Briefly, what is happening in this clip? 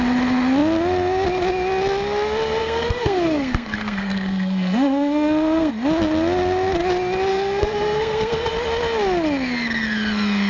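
Small nitro glow engine of a two-speed HPI RS4 3 RC car, heard from right beside the engine, revving up as the car accelerates and falling away as it slows, over and over, its pitch climbing steadily through each run.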